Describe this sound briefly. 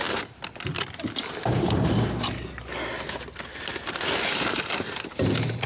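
Handling noise as balls of sisal baler twine are unpacked and set into the canisters of a square baler's twine box: the bag rustling and the twine balls and canisters knocking with dull thunks at irregular moments.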